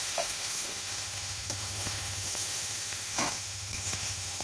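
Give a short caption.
Crab pieces sizzling as they fry in oil in a metal kadai, stirred with a metal spatula that scrapes and clicks against the pan a few times.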